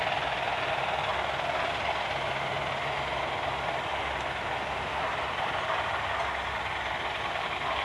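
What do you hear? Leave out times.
Heavy machinery working at a rubble-crushing site: a steady mechanical rumble with clatter and hiss.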